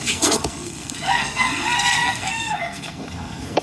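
A rooster crowing once: one drawn-out call that dips in pitch at the end. A few sharp clicks come before and after it, the loudest just before the end.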